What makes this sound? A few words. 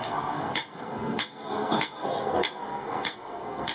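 hammer on anvil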